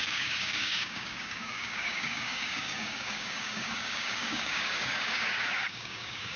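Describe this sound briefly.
Hornby OO-gauge LB&SCR Terrier model tank engine running along the track with two wagons: a steady rushing whir of its small motor and the wheels on the rails, swelling as it draws closer, with the loudness jumping abruptly a few times.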